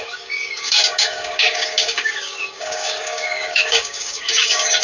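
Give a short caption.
Stiff-bristled hand brush scrubbing soapy ceramic wall tiles in short, scratchy strokes.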